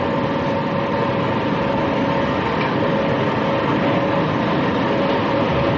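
Steady machinery hum: a dense rumble with two held tones, one in the middle range and one higher, running without a break.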